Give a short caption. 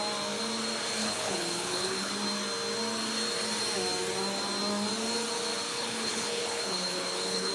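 Bagless upright vacuum cleaner running on carpet as it is pushed back and forth.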